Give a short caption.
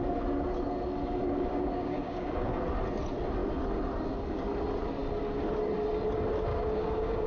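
Sondors MadMods e-bike's electric rear hub motor whining steadily under way.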